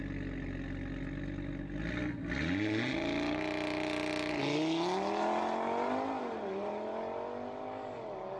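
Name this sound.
car engine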